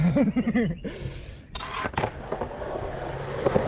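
Skateboard wheels rolling on asphalt through a burning powder flare, with a rushing noise and a couple of sharp clacks of the board near the end as the skater pops a trick. Short excited shouts come in the first second.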